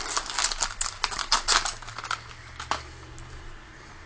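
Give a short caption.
Crinkling and tearing of a Topps 2020 Series 1 baseball card pack's wrapper as it is peeled open by hand.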